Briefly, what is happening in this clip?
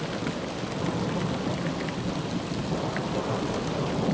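Thunderstorm: steady rain hissing.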